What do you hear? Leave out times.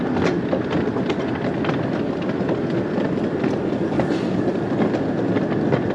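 Ridable miniature railway locomotive rolling along the track, with a steady rumble of wheels on rail.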